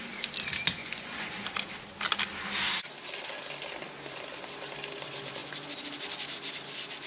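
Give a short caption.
Thin paper rustling and crinkling as fingers in rubber finger cots handle and fold it.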